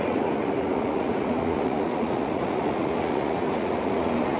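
Steady running noise of a vintage R1/R9 New York subway car heard from inside the car as it travels along the track: a loud, even rumble of wheels on rail and the car's running gear.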